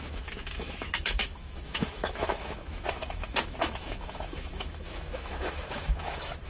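Irregular clinks and knocks of camp tableware and cookware being handled, over a low steady rumble.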